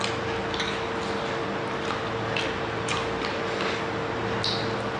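Two people chewing and eating puri with chana curry by hand: a few faint, scattered wet clicks and smacks over a steady faint hum.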